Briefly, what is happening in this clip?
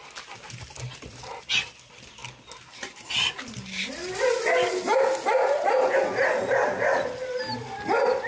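Dogs barking in fast runs of barks.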